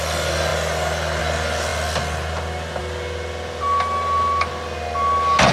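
Cat 246C skid steer's diesel engine running steadily as the machine manoeuvres, with its reversing alarm beeping at the very start and again twice from about three and a half seconds in. A sharp bang just before the end is the loudest sound.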